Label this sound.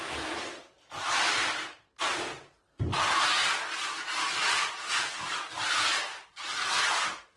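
concrete scraping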